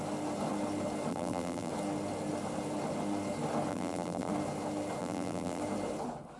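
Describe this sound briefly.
Hoover VisionDynamic washing machine's drum tumbling a wet, sudsy load on the rinse.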